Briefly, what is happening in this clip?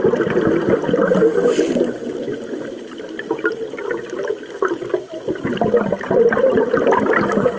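Scuba divers' exhaled regulator bubbles heard underwater, a bubbling rush that swells loud in long stretches and fades between them.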